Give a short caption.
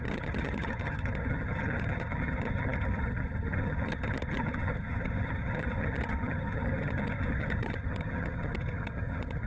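Mountain bike riding over a rough, rocky dirt trail, heard from a seatpost-mounted camera: a steady low wind rumble on the microphone, with the tyres crunching and many small knocks and rattles from the bike as it rolls over the ground.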